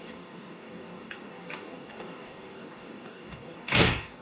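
Cordless drill being set against a dishwasher's mounting screw under the countertop: faint scattered clicks, then one short loud burst about four seconds in as the drill is run briefly on the screw.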